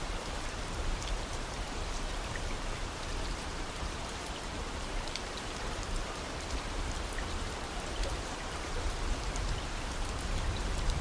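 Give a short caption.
Steady rain.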